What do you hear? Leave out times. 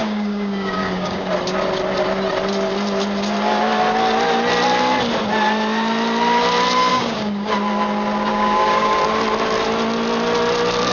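Citroën Saxo VTS rally car's 1.6-litre four-cylinder engine heard from inside the cabin at stage speed, its pitch climbing as it revs and dropping back several times as the driver lifts and shifts, over road and tyre noise.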